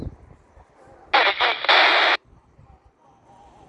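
Quansheng UV-K5(8) handheld radio's speaker, tuned to the railway band, giving a loud burst of static hiss about a second long, in two parts, that starts and cuts off abruptly.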